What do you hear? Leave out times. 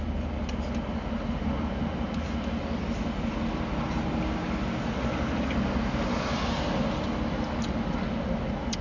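Steady low hum of a car idling with its air conditioning running, heard from inside the cabin.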